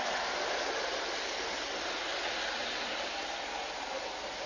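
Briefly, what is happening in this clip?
Lionel O gauge electric model trains running on three-rail tubular track: a steady whir of the motors and gears with the rumble of metal wheels on the rails.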